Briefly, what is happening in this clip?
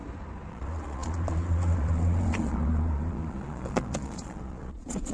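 A vehicle engine running at a steady low hum, which fades and comes back. Over it are scattered clicks and scrapes of hand tools on the car's bumper.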